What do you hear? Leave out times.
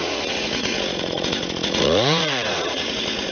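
STIHL chainsaw cutting through a small ash tree at full throttle.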